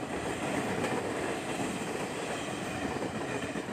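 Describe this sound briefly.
Level-crossing warning bell ringing steadily.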